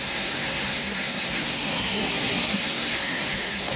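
Steady hiss, with one light tap just before the end.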